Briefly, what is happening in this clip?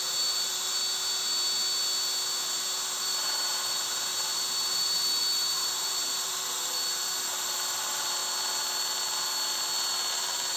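Bosch Professional drill running at steady speed as its bit bores a hole through the base of a terracotta clay pot.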